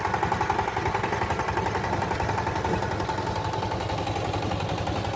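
Single-cylinder diesel engine of a two-wheel walking tractor running steadily under load with a rapid, even beat, driving a rotavator that tills the soil.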